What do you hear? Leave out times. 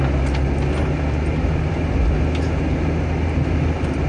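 Old Jeep's engine running as it drives slowly over a muddy, rutted dirt track, heard from inside the cab. The engine note rises and falls with the throttle several times, and short knocks and rattles come from the bumps.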